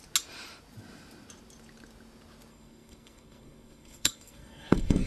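Wire-end ferrule crimping pliers clicking sharply twice, about four seconds apart, as a ferrule is crimped onto a piece of wire. About four and a half seconds in there is a louder dull thump with handling noise.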